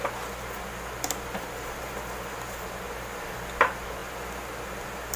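Small scattered clicks and taps of a plastic wall switch and its fittings being handled and seated in a switch box, with one sharper click about two-thirds of the way in.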